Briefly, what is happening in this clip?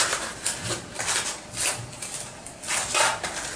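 Hands gripping and turning a foam packing insert, giving faint, scattered rustles and scrapes of foam and plastic.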